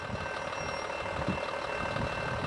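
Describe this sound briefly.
CN diesel locomotives running close by as they push a Jordan spreader-ditcher through snow: a steady engine drone over a loud rushing noise of the plow and wheels.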